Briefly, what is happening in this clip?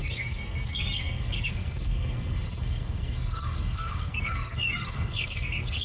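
Birds chirping in many short, downward-sweeping calls over a fast, even, high pulsing like an insect's trill, with a steady low rumble underneath.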